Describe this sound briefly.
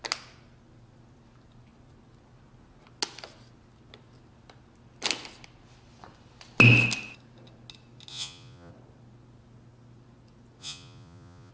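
Scattered sharp clicks and clinks of eating from a can and a snack packet.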